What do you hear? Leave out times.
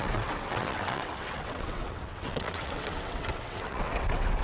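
A plastic sled scraping over rough asphalt as it is dragged by a rope: a steady gritty rasp with small ticks of grit, over a low rumble.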